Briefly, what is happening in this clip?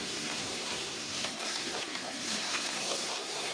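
Shredded cabbage and noodles sizzling on a hot steel teppan griddle while metal spatulas scrape and clack against the plate, with frequent sharp taps.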